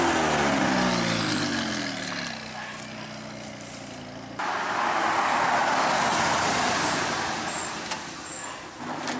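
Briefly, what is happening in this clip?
A run of sports cars accelerating away one after another, the first a Bentley Continental GT convertible. Their engines rise and fall in pitch through the gear changes, and each pass breaks off abruptly.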